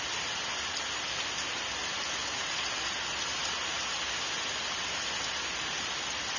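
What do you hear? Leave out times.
Steady rain falling on tree foliage: an even hiss, unchanging throughout, with faint scattered drop impacts.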